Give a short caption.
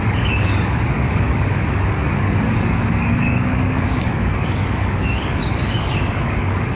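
Outdoor ambience.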